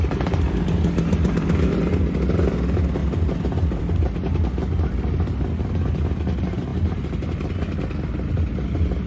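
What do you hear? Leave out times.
Motor scooter engines running close by as scooters ride slowly past, the engine note rising and falling with the throttle.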